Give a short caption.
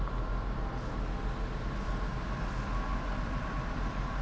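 An engine running steadily nearby: a constant low rumble with a faint steady whine above it.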